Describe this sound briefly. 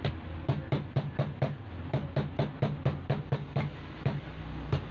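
Rapid hammer taps on the rewound coils of a washing machine motor, beating the windings down so they fit.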